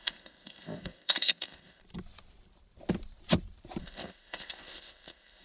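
Irregular knocks and clatter of someone moving about and handling things inside a camper van, over a steady low hum; the two loudest knocks come about a second and a half and three and a half seconds in.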